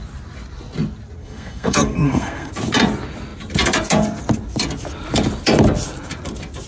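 Irregular metallic clicks and knocks from a hand wrench working the bolt on a sawmill crate's steel strapping, with cardboard packing being handled. The sharp clicks come about a second apart from about two seconds in.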